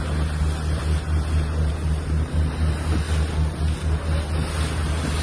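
Boat's engine running with a steady low drone, under wind buffeting the microphone and the wash of water along the hull.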